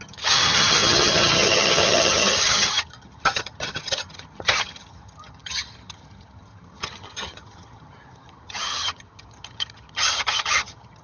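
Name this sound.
cordless drill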